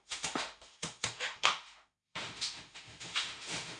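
Foil hockey-card pack wrappers crinkling and rustling as the packs are handled and laid down in stacks. The sound comes in two spells with a brief pause about halfway.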